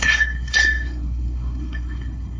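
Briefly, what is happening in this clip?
A metal spoon clinking and scraping against a cast-iron skillet in quick runs of short ringing knocks as sauce is spooned out of the pan.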